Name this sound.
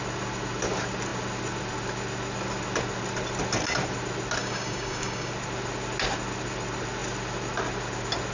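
microwave oven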